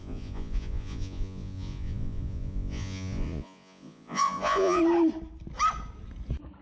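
Inline skate wheels rolling steadily on asphalt. After a cut, a loud conch shell blast of just under a second with a wavering pitch, then a shorter second call about a second later and a faint tail of the tone, blown to scare off dogs behind a fence.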